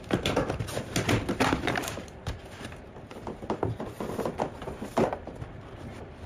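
Rustling and clicking of a power wire and interior trim being handled by hand in a car's footwell: busy over the first two seconds, then sparser, with one sharp click about five seconds in.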